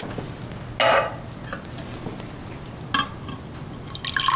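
A sharp clink about a second in, then near the end a drink pours from a steel cocktail shaker into a martini glass, splashing with a steady filling tone.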